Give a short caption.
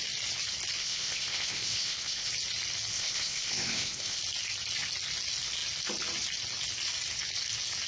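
Fish frying in hot oil in a wok: a steady sizzle, with a few sharp clicks scattered through it.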